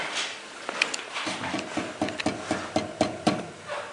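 Porcelain pestle working rock fragments in a porcelain mortar: a run of sharp clinks, about four a second, starting about a second in, each with a short ring from the porcelain.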